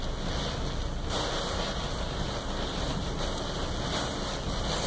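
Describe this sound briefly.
Heavy rain and wind beating on a car's roof and windows, heard from inside the cabin as a steady rushing noise.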